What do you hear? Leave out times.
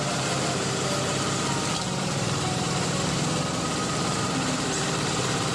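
Small engine of an old two-wheel hand tractor running steadily as the tractor is worked through flooded paddy mud.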